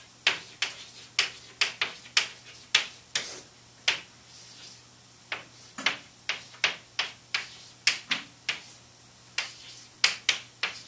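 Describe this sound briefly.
Chalk writing on a blackboard: quick, irregular taps and short scratches as letters and numbers are written.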